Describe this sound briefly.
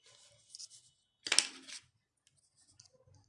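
Pencil drawing on paper: a string of short, sharp scratchy strokes, some in quick pairs.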